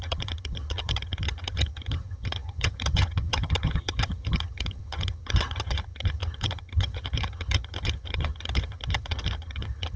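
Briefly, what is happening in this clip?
A runner's footfalls jolting a head-mounted action camera.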